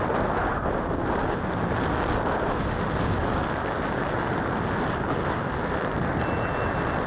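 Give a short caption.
Strong, gusty wind buffeting the camera's microphone.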